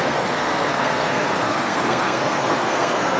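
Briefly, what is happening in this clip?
Shallow rocky stream flowing over stones, a steady rushing and babbling of water.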